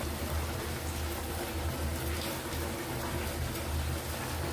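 Steady hiss with a low pulsing rumble from cooking on the stove fire, cutting off suddenly near the end.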